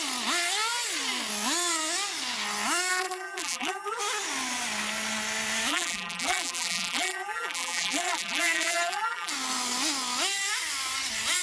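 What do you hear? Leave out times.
Traxxas T-Maxx 2.5 RC monster truck's small two-stroke nitro engine revving hard again and again, its high-pitched note rising and falling with the throttle. It drops back to a steady idle several times in between.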